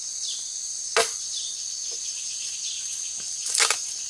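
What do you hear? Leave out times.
About a dozen sharp knocks or chops at irregular intervals.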